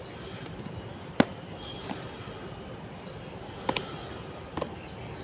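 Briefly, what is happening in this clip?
Fingers picking and scratching at packing tape on a cardboard shipping box, with a few sharp clicks against the cardboard.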